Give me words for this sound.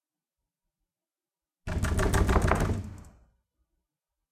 pound door
urgent door pounding, with the knocker on both sides of the door with the mic in a stationary location.
close, door, knock, pounding, urgent, wood, wooden